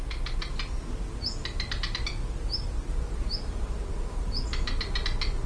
Saint Amand de Coly, little bird